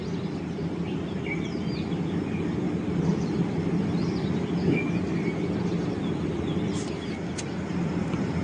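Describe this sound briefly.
Outdoor ambience: a steady low background rumble with small birds chirping now and then, short high chirps scattered through.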